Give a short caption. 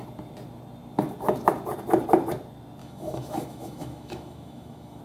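Pencil scratching on fabric as a line is drawn along a wooden ruler.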